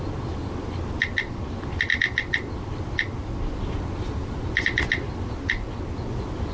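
iPhone/iPod touch key-click sounds: about a dozen short, high ticks tapped in quick irregular groups, like entries being keyed in on a touchscreen keypad.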